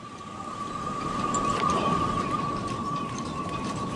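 A single steady high tone held throughout, over faint rustling and scraping of cord being pulled across a corroded zinc plate, with one sharp click a little under two seconds in.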